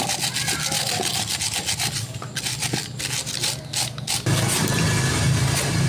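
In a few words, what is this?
scraping tool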